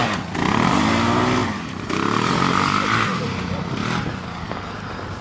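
Quad bike engine revving up and down in several swells, each rise and fall lasting about a second, dying away in the second half.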